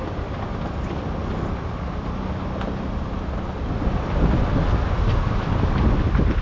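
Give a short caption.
Heavy-haul truck and trailer rolling slowly over gravel: a continuous low rumble with scattered rattles and clicks from the trailer, and wind buffeting the microphone.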